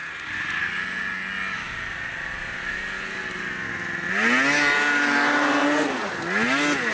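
Ski-Doo MXZ 600 RS snowmobile's two-stroke engine running steadily, then revved up hard about four seconds in and held high for over a second. It drops back, is revved again briefly near seven seconds in, and then settles.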